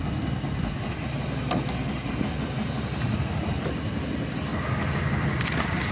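Small fishing boat's motor running with a steady low rumble, with a few faint clicks.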